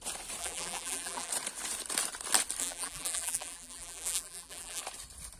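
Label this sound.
dry leaves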